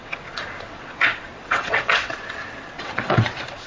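Clear plastic stamp sheets and their packaging being handled on a desk: a few short crinkles and taps. The loudest comes about a second in, with another group around three seconds.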